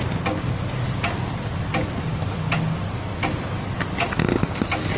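Pendulum movement of a two-weight Vienna regulator wall clock (Gustav Becker) ticking steadily, about four ticks every three seconds. A brief bout of louder rubbing and knocks comes near the end.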